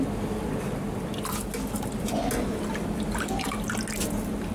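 Water dripping and splashing as handfuls of soaked rice are lifted out of a steel pot of water into a stainless blender jug, with excess water trickling from the jug back into the pot. Scattered short drips and splashes.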